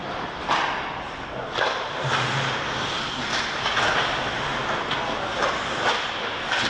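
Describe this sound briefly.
Ice hockey play in front of the goal: skates scraping the ice, with several sharp clacks and thumps of sticks and puck.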